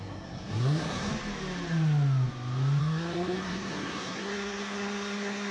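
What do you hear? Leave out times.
MK5 VW Jetta's 2.5 L five-cylinder engine revved a dozen or so times in quick succession, each rev climbing and falling back.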